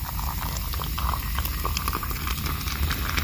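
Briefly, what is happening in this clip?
Hot coffee poured from a soot-blackened metal coffee pot into a ceramic mug: a steady trickling stream whose pitch rises as the mug fills.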